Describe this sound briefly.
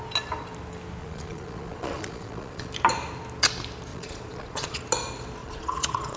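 Metal spoons and forks clicking and scraping against ceramic plates and bowls during a meal, with wet mouth sounds of eating, in scattered short taps.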